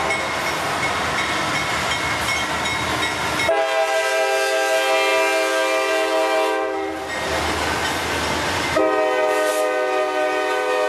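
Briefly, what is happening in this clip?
Diesel freight locomotive's multi-note air horn blowing a string of long blasts as the train approaches.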